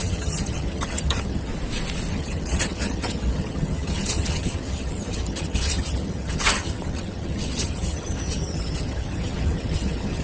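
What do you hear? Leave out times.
Fingers pressing and scratching in dry, crumbly potting soil, working garlic skins into it: faint, scattered rustles and crumbling scrapes.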